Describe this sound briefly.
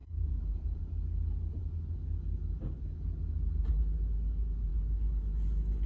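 Low, steady rumble of a motor vehicle running, engine and road noise, with a few sharp clicks.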